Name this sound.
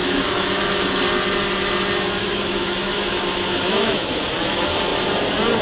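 drone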